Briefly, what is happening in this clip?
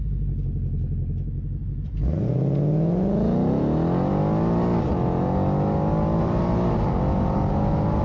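2020 Ford Mustang GT's 5.0-litre V8 through its stock exhaust in sport mode, heard from beneath the car while driving.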